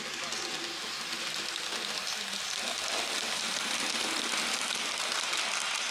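Model steam locomotive and its coaches running along model railway track through a set of points. The rolling noise is steady, with rapid irregular clicks as the wheels cross rail joints and switch frogs, and it grows a little louder as the train comes by.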